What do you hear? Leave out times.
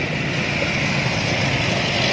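ATV (quad bike) engine running as it rides along a dirt track, swelling louder as it passes close and fading as it pulls away.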